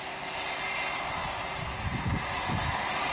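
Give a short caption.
Boeing 767 jet engines running at taxi power, a steady high whine over a lower hum and a broad rush that swells as the airliner turns toward the camera.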